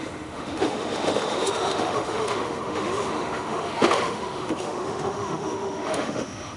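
Electric motors and gearboxes of RC scale crawler trucks whining as they crawl over rock, with the tyres and chassis ticking and knocking on stone; one sharp knock stands out about four seconds in.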